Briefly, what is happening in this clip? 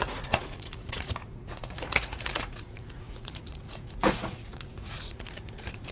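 Foil wrappers of 2017 Panini XR Football card packs being crinkled and torn open by hand.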